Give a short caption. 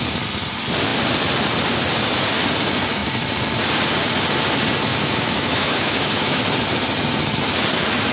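Wall saw cutting through a wall.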